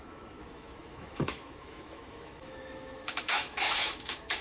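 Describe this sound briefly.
Handling noise in a quiet room: a single sharp click.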